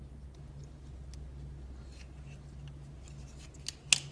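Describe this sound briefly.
Stainless steel electrician's multi-tool being handled: faint metal clicks as its fold-out blades are closed into the handles.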